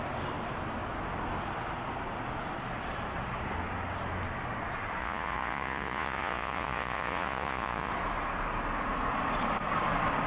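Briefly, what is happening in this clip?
Street traffic: cars passing on the road in a steady wash of engine and tyre noise.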